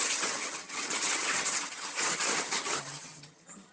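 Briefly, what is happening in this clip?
Clear plastic wrapping on a large stuffed toy rustling and crinkling as it is pushed and dragged about, in two long stretches with a quieter pause between them.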